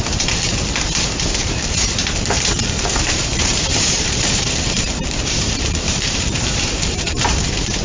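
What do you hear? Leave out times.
Egg fried rice sizzling steadily in a frying pan, with frequent light clicks and scrapes as a slotted plastic turner stirs and turns it against the pan.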